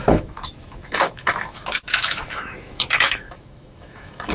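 Handling noise on a workbench: about half a dozen sharp clicks and knocks as a handheld voltage calibrator is set down and banana-plug test leads are handled at a multimeter's input jacks.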